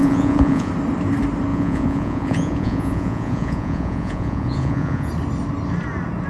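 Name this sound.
vehicle engine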